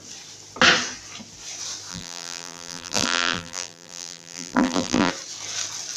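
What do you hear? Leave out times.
Kitchen knife paring the tough rind off a butternut squash: rough scraping cuts with several sharp crunching cracks.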